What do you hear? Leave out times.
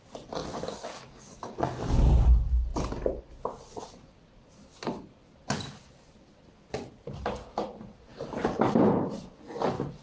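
Books being handled and stood on the ledges of a bookstand: irregular knocks, taps and paper rustles.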